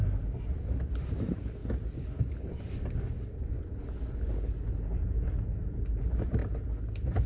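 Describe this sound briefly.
Low steady rumble of a car's engine and tyres, heard from inside the cabin, as it moves slowly over an icy, gravelly road and turns around, with scattered short clicks and knocks from the tyres on the rough surface.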